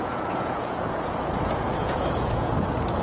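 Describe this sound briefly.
Outdoor car park ambience.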